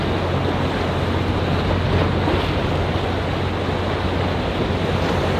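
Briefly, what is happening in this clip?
Atlantic Ocean waves washing among coastal rocks, a continuous rushing surf with no single break standing out.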